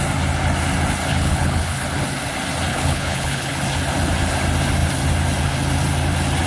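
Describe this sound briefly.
Allis-Chalmers tractor pulling a pull-type combine harvesting wheat: the tractor engine and the combine's threshing machinery run steadily, growing louder as they come closer.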